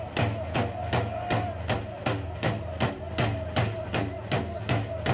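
Several hide frame drums beaten together in a steady, driving hand-game rhythm, about four beats a second, with a held sung chant carrying over the drumming.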